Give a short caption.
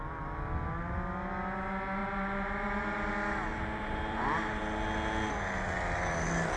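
Small two-stroke gasoline engines of large-scale RC buggies.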